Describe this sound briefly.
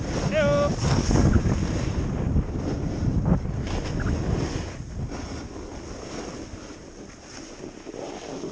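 Wind rushing over the microphone of a camera moving fast downhill, mixed with the scrape of skis or a board sliding on groomed snow.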